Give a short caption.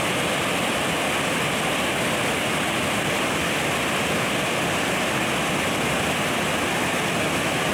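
Waterfall cascading over several dark rock ledges, a loud, steady rush of falling white water.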